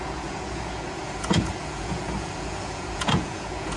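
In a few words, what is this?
door lock actuator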